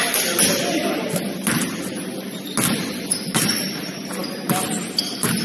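A basketball bouncing on a gym floor during play, about eight sharp bounces at uneven intervals, over faint players' voices.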